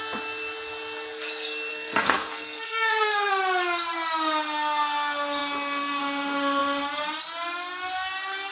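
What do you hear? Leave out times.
A motor whining.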